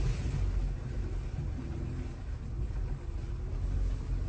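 Off-road vehicle engine running at low speed over a muddy trail, a steady low rumble with a brief hiss at the start.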